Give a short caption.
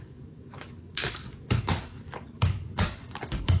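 Carpet installation hand work: rustling and scraping as new carpet is trimmed and tucked along a wall onto the tack strip.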